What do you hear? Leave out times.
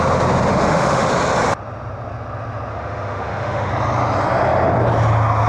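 Outdoor traffic noise on wet, flooded streets: a steady hiss of passing vehicles that jumps abruptly in level several times.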